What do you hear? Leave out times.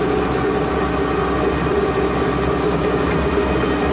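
Criap Midi-Baler 85 running through a windrow of dried grass, its pickup and rotor driven off a Fendt 309 tractor's PTO: a steady mechanical hum with a constant whining tone over a low rumble.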